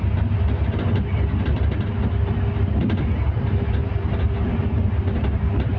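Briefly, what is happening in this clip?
Volvo coach engine and road noise heard from the driver's cab at highway speed, loud and steady.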